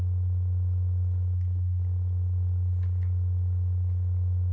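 Steady low electrical hum, the mains hum of the recording setup, with a few faint clicks.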